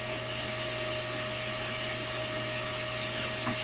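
Steady mechanical hum with a constant low drone and a faint steady tone above it, like a small fan or motor running, with a faint click near the end.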